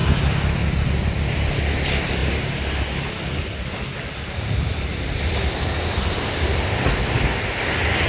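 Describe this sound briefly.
A motor vehicle's engine running close by.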